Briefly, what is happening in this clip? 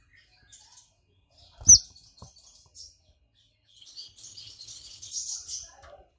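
Purple-throated sunbird calling.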